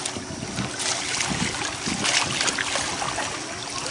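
Wooden oars of a small plywood rowboat dipping and pulling through lake water, with a few short splashes over a steady wash of water.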